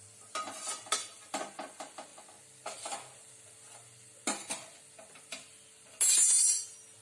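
A metal slotted spoon clinks and scrapes against a steel pan and plate as a deep-fried champakali pastry is lifted out of the oil and set down, in a run of short knocks. About five and a half seconds in there is one brief, loud hiss.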